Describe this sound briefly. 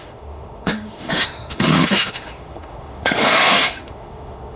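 Steel shovel scraping hot coals off a cast-iron Dutch oven lid, with clinks of metal on iron.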